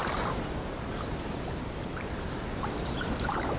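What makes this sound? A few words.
water splash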